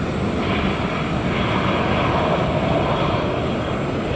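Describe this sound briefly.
Airbus A321-231 airliner's twin IAE V2500 turbofan engines at climb thrust just after takeoff, a continuous jet rumble from an aircraft passing overhead.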